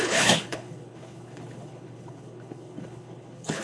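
Cordless drill/driver running in two short bursts, its motor whirring up and down as it backs out the screws under the top of a Keurig 2.0 brewer: one burst right at the start and another near the end. In between, only a faint steady low hum.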